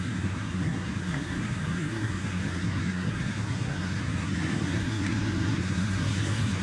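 Diesel-electric freight locomotives running as a CSX train approaches, a steady pulsing engine rumble.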